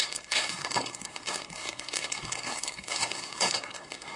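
Plastic packaging crinkling and rustling as it is unwrapped by hand, with sharp crackles, the loudest about half a second in and another a little after three and a half seconds.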